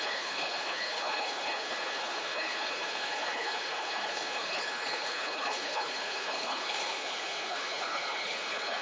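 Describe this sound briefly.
Electric motors of radio-controlled snow-groomer models and their snow blowers running with a steady high whine, several pitches held together, over the dense chatter of a crowded hall.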